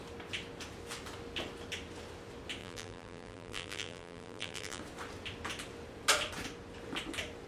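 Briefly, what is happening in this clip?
Scattered small taps and clicks.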